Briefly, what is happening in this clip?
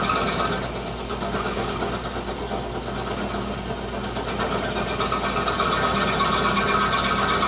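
Scroll saw running, its reciprocating blade cutting out a small wooden butterfly piece for marquetry.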